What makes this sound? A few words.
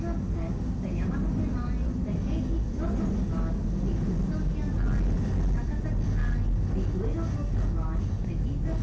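train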